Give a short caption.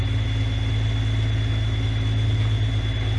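Semi truck's diesel engine idling steadily, a constant low rumble with a thin steady high tone above it.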